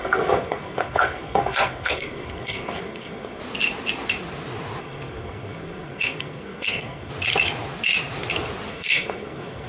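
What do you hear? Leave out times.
Small clicks, taps and rubbing from hands handling turntable parts and a screwdriver while the tonearm is dismantled.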